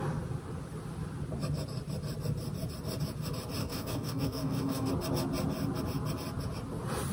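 Pencil scratching faintly on paper in quick, even back-and-forth strokes, shading a drawing; the strokes start about two seconds in and stop near the end.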